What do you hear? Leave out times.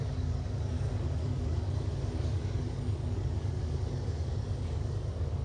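Union Pacific diesel-electric freight locomotives running with a steady, deep engine drone.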